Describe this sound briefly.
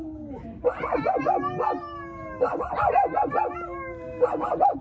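A dog howling in several long, wavering calls that fall slowly in pitch, with short breaks between them.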